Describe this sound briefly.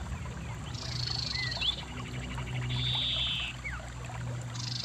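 Shallow stream running over rocks under animal calls.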